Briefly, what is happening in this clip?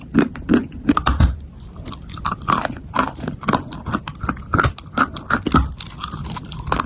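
A person biting and chewing lumps of chalk close to the microphone.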